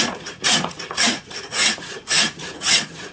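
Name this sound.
woodworking tools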